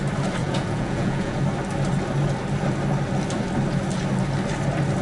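Commercial spiral dough mixer running, its motor giving a steady low hum as the spiral hook kneads bread dough in the steel bowl, with faint irregular ticks over it.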